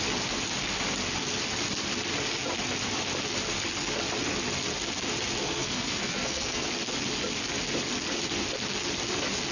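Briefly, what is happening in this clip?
Steady heavy rain falling on leafy vines, an even hiss dotted with the fine ticks of individual drops.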